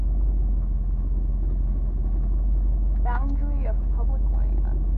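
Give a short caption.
A 1977 Jeep Cherokee's engine running with a steady low rumble, heard from inside the cab as the Jeep creeps along a dirt track.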